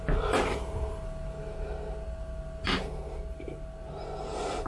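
Kitchen knife cutting thin slices of cheese and knocking on a wooden cutting board: two light taps early on, then one sharp knock of the blade on the board about three seconds in.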